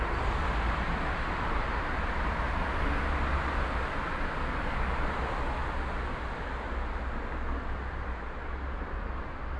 inside a traffic tunnel - the tube reflection of the passing traffic in the early afternoon
Projekt - Klangpromenade Essen - topographic field recordings and social ambiences
8 June 2011, ~22:00